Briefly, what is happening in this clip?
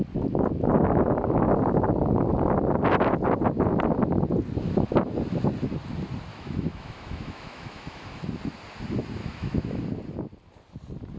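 Snowstorm wind buffeting a mobile phone's microphone in gusts, loud throughout.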